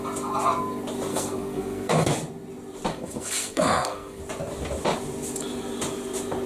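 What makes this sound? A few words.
cutlery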